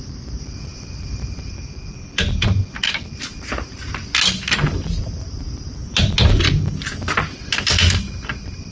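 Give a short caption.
Socket wrench ratcheting in short runs of quick metal clicks, separated by pauses, as the nuts on a VW Type 1 crankcase are tightened down in torque stages.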